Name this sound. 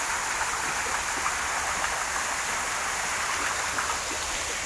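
waterfall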